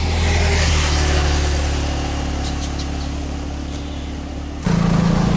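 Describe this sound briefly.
A road vehicle passing close by.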